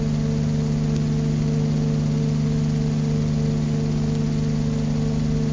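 Steady electrical hum of several low tones under an even hiss, with nothing from the scene itself: the noise floor of a silent Super 8 cine film transfer.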